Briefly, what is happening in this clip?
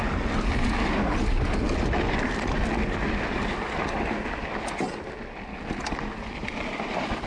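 Mountain bike descending a dirt and rock singletrack at speed: knobby tyres rolling over the ground and the bike rattling over bumps.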